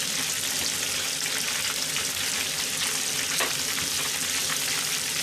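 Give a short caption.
Food deep-frying in hot oil: a steady, dense sizzle.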